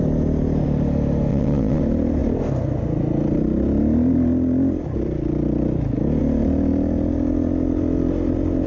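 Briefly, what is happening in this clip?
Beta 390 RR-S single-cylinder four-stroke dual-sport motorcycle engine running under way, its pitch rising and falling with the throttle.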